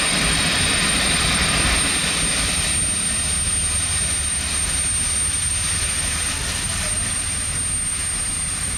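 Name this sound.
steam locomotive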